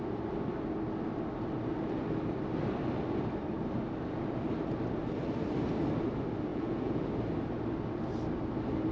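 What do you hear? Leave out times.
2023 Jeep Wrangler Rubicon cruising at motorway speed, heard inside the cabin: steady road and wind noise over the hum of its 2.0-litre petrol engine.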